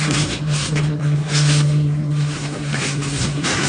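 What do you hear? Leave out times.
A paper shop towel rubbing and wiping over the metal frame of a truck's underside in irregular scrubbing strokes, over a low steady hum.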